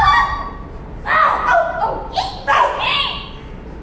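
A few short, high-pitched vocal cries from stage performers, bending in pitch and coming in bursts about a second apart, after which the sound grows quieter.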